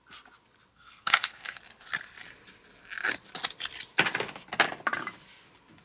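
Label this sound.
plastic wrapper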